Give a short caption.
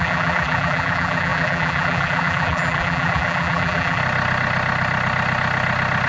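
Diesel engine of a John Deere 4600 compact tractor idling steadily.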